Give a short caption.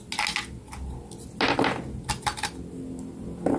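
Small plastic watercolour half pans being worked out of a metal tin and set down on a wooden desk: scattered faint clicks, taps and scrapes in short clusters.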